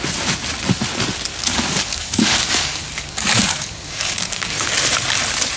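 Dry leaf litter and soil rustling and crunching in irregular strokes as gloved hands scrape and pull debris away from the base of a cycad trunk.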